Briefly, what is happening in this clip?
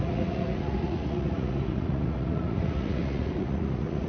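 Train running at a station platform: a steady loud rumble with a humming tone, with a few bursts of hiss.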